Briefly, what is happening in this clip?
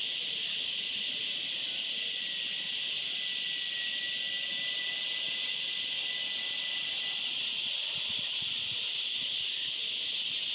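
Steady, continuous high-pitched insect chorus, an unbroken hiss that does not rise or fall.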